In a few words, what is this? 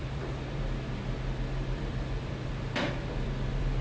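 hum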